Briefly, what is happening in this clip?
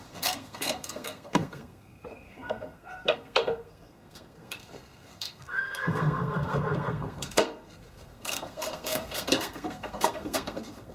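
Sharp metallic clicks and clinks of tools and bolts being worked on the wing fixings under the wheel arch.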